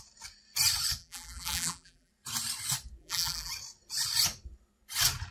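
Suspension servos of a Redcat SixtyFour Impala RC lowrider whirring in about seven short bursts as they raise and drop the body.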